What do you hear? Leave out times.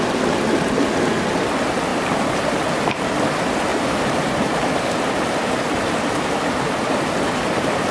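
Shallow rocky stream rushing and splashing over stones in a steady flow.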